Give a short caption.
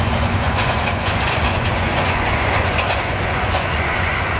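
Twin jet engines of an Airbus A320-family airliner at takeoff power during the takeoff roll: a steady roar with a whine from the fans.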